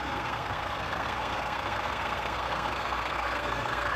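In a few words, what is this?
truck engine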